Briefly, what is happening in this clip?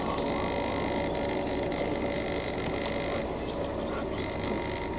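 Outdoor ambience with faint bird chirping over a steady low hum.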